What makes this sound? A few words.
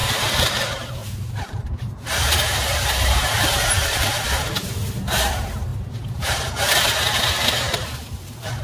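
hedge trimmer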